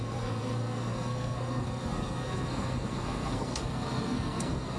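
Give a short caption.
Ducati DesertX's 937 cc V-twin running under way on a gravel track.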